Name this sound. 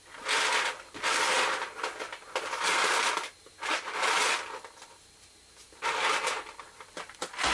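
handling noise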